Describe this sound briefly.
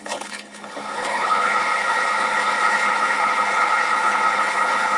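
Wood lathe running.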